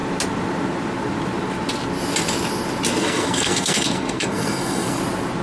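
Light clicks and taps of a soldering iron and wires against a plastic radio case, several in a quick cluster about three and a half seconds in, with brief faint sizzling as the iron tins the battery-clip wires.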